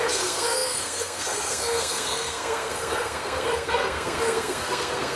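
Coal hopper cars of a long freight train rolling steadily past: a continuous rumble of steel wheels on rail, with a wheel squeal that comes and goes.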